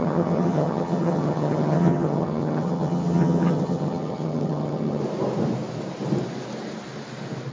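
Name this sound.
thunder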